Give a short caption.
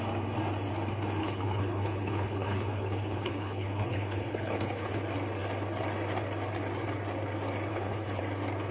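Electric meat grinder running with a steady low hum, its auger grinding a frozen ice cream bar on a wooden stick fed into the hopper.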